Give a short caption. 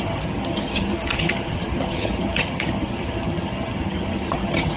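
Tarot cards being shuffled and handled by hand: scattered quiet, crisp card snaps and flicks at irregular intervals.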